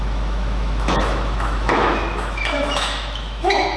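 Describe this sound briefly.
Table tennis ball clicking sharply off bats and table in a short rally.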